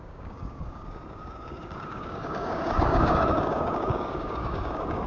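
RC car racing across snow, its motor whining in one steady tone that grows louder as the car comes close and sags in pitch near the end, with snow hissing under the tyres and a low thump about three seconds in.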